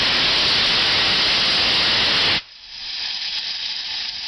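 Un-rebuilt Bulleid Battle of Britain class steam locomotive letting off steam with a loud, steady hiss. The hiss cuts off abruptly about two and a half seconds in, and a quieter hiss carries on after it.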